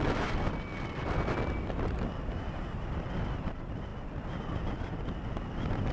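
Jet engines of the Red Arrows' BAE Hawk trainers rumbling overhead with a faint, wavering high whine, mixed with strong wind buffeting the microphone.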